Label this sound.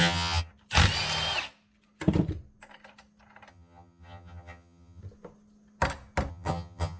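impact wrench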